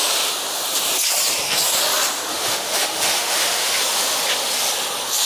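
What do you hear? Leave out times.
Garden hose pistol nozzle spraying a steady hissing jet of water onto plastic car bumper covers.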